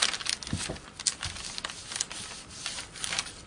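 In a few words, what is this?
fibre sheet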